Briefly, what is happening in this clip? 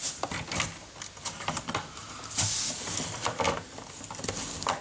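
Handling noise of a Tascam mixing console's metal casing as it is tilted, lifted and opened up: irregular clicks, taps and knocks of metal panels and plastic knobs against the table.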